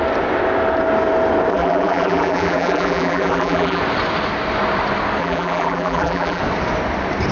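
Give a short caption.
Boeing 777-300ER's GE90 turbofan engines running at taxi power as the jet rolls slowly by.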